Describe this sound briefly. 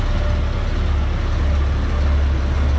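2006 Ford F750 medium-duty truck's diesel engine idling with a steady low rumble.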